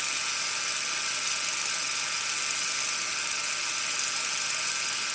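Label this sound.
noise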